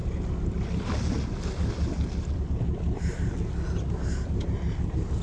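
Steady low drone of a charter boat's engine, with wind buffeting the microphone.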